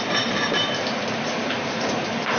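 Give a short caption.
Steady sizzling of food frying in a pan, with a few taps of a chef's knife on a plastic cutting board as chives are chopped.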